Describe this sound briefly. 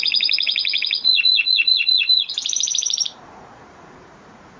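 Spanish Timbrado canary singing in two bouts.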